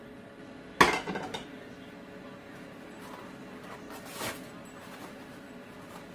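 A plate set down with a sharp clatter and a brief rattle about half a second in, then a softer rustle of kitchen paper being torn off the roll around four seconds in.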